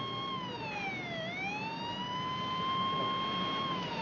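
Police siren wailing: a single tone that holds, sweeps down and climbs back up about one and a half seconds in, holds again, then begins to fall near the end.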